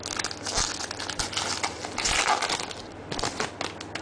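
Foil wrapper of an SP Authentic hockey card pack crinkling as it is handled and torn open, in several short crackly bursts.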